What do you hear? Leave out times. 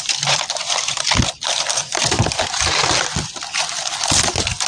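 Coconut palm leaflets rustling and crackling as they are handled, bent and woven by hand.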